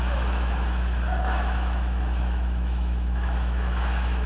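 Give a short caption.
Game sounds over a steady low hum: scattered sharp knocks and short squeaks or distant calls from play in a team game.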